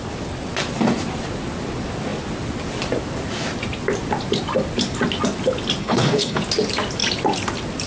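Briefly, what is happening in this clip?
Hard maple cutting board being dipped and worked in a plastic tub of food-grade mineral oil: the oil drips and splashes in small ticks, with a few sharp knocks as the board is handled in the tub.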